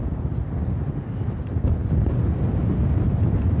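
Low rumbling noise on a presenter's microphone in a conference hall, with two short knocks about two seconds in.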